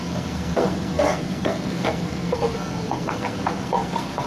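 Plastic spice jar's red screw lid being unscrewed and handled, a run of small irregular clicks and ticks, coming faster in the second half.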